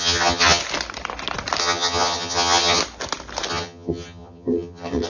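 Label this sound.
plastic wrapper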